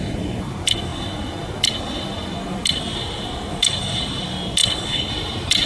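Bedside alarm clock ticking, faint and even, about once a second, each tick with a short metallic ring.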